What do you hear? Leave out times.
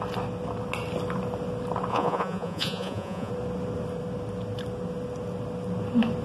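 Metal spoon clicking and scraping against a glass plate of pomegranate seeds at irregular moments, with chewing of the juicy seeds, over a steady background hum.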